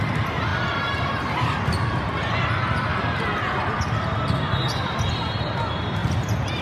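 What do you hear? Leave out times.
The din of a volleyball tournament in a big echoing hall: volleyballs being hit and bouncing, sharp smacks scattered through, under continual shouts and calls from players and onlookers.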